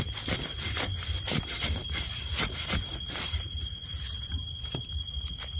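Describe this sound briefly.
Forest ambience: a steady high-pitched insect drone, with scattered crackles and snaps of dry leaf litter and twigs underfoot.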